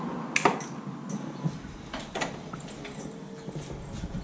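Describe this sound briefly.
Handling and movement noise.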